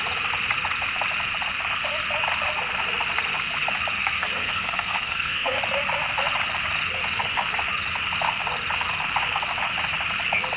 Hualong Ln., Yuchi Township, Nantou County - Frogs and Insects sounds
Frogs chirping, Sound of insects, Dogs barking
Zoom H2n MS+XY